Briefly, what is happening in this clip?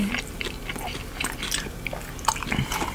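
Close-miked chewing of crunchy nacho-flavoured taco shells: soft, scattered crunches and wet mouth clicks.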